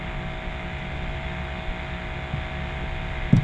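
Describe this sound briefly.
Electric motor on a fishing kayak running with a steady whine, with two sharp knocks.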